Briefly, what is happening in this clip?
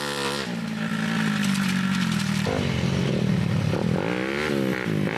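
Off-road motorcycle engines revving up and dropping back again and again as the bikes climb and ride over dirt trails, the sound changing abruptly a few times between passes.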